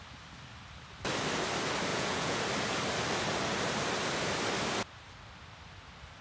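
A loud, steady, even hiss starts suddenly about one and a half seconds in and cuts off just as suddenly nearly four seconds later, over a faint background.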